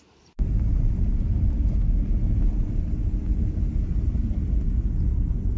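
A loud, dense low rumble starts abruptly about half a second in, after near silence, and carries on unevenly.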